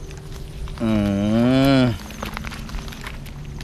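A cow mooing once, a single drawn-out low call of about a second that rises and then falls in pitch.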